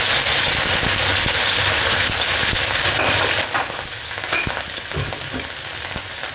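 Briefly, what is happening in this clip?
Dried shrimp, garlic and shallots frying in hot oil in a wok.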